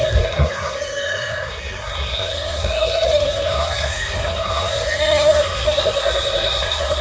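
Twin 70 mm electric ducted fans of a Sebart MiG-29 RC jet whining in flight. The pitch wavers, dips briefly about five and a half seconds in, and falls near the end.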